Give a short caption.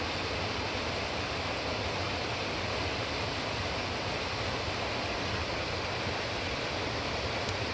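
A small mountain waterfall spilling in several steps over boulders into a pool: a steady rush of falling water with no change.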